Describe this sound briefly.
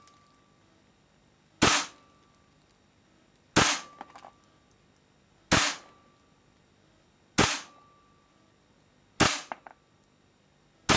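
WE SMG-8 gas blowback airsoft submachine gun firing.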